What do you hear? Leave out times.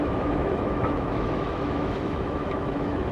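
A river tour boat's engine running with a steady drone.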